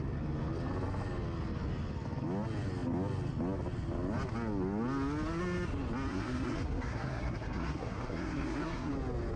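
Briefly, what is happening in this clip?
KTM motocross bike engine revving hard and backing off again and again, its pitch climbing and dropping with each run through the gears, heard from on the bike while it is ridden round a dirt track.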